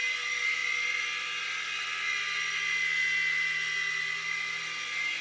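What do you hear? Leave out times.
U809 micro RC coaxial helicopter in flight: its small electric motors and twin rotors make a steady high-pitched whine, the pitch wavering a few times. The motors' pinion gears, freshly super-glued to the shafts, are holding, and it flies properly.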